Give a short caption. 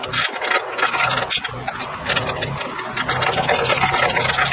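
Ratchet wrench clicking in quick runs, with short pauses between them, as nuts on the sawmill track's leveling feet are tightened. A faint low steady hum lies underneath.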